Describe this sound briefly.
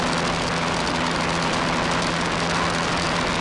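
Motorcycle cruising at steady highway speed: a constant rush of wind over the camera with an unchanging engine drone beneath it.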